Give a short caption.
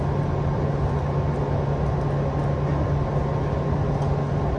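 Steady mechanical hum with a strong low drone, like a ventilation fan or refrigeration unit running continuously, with a few faint light clicks.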